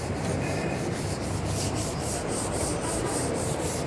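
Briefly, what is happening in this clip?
Sandpaper rubbed by hand over a car's painted steel bonnet in quick, even back-and-forth strokes, scuffing the surface to prepare it for paint.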